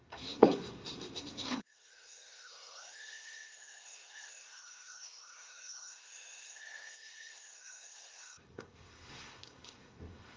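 Electric drill spinning a sanding disc, its motor whine wavering up and down in pitch as wood is pressed against the disc, lasting about seven seconds from about one and a half seconds in. Before it come a few short clicks and knocks, and after it faint handling sounds.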